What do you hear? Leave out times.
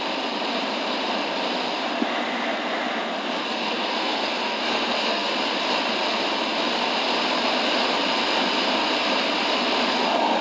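Steady wind and road rush from riding a motor scooter, with the scooter's engine running underneath.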